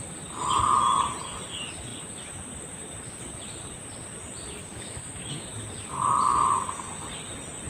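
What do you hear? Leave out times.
Zebra dove cooing.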